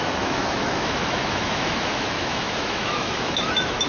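Sea surf washing in, a steady rushing noise, with a few faint short chirps near the end.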